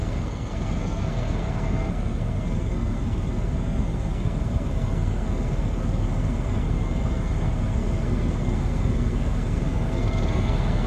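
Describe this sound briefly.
Helicopter in flight heard from inside the cabin: a steady drone of rotor and engine with a few faint steady tones, its upper part shifting slightly now and then.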